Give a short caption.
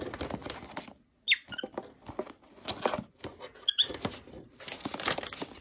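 Lovebirds giving short, high chirps now and then, with scratching and rustling of shredded paper and cardboard as they move and pick about the cage floor.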